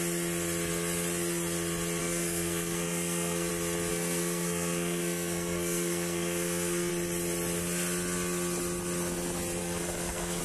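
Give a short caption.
Speedboat engine running at a steady, unchanging pitch while the boat is under way, heard from on board.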